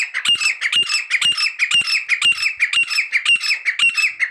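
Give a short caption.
Grey francolin calling: a few short notes.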